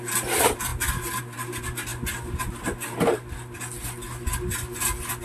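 Cardboard box and plastic wrapping being handled as a solar light is taken out: irregular rustling, crinkling and scraping, over a steady low hum.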